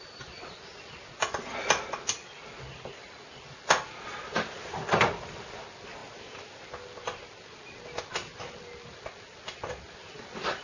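Irregular light clicks and taps from hands pushing the wrist pin out of a 1972 Honda CB750 piston.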